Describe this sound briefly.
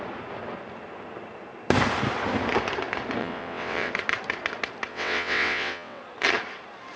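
Aerial firework shells bursting.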